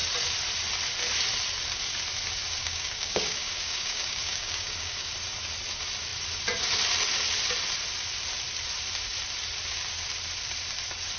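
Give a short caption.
Köfte meatballs sizzling steadily as they cook over the heat, with a few light clicks.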